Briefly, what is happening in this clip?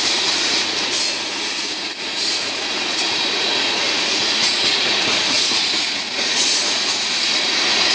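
A loaded oil train accelerating past.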